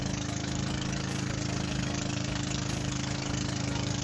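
Outrigger boat (bangka) engine running steadily at cruising speed, a constant drone over a steady rushing hiss.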